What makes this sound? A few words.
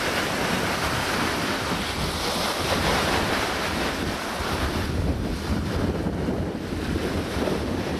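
ocean waves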